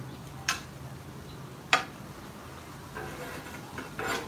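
Metal spatula clicking sharply three times against the flat-top griddle and plates, then scraping softly as food is shifted on the plates.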